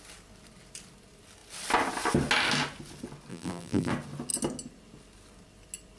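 Metal parts of an all-metal slingshot clinking and rattling as it is handled and taken apart, in two short bursts of clatter about two and four seconds in, with a faint click about a second in.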